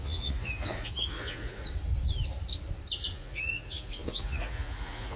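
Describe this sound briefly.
Small birds chirping and twittering, many short quick calls, over a low rumble.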